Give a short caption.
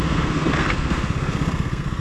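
Motorcycle engine running at low revs with a steady, rapid pulsing.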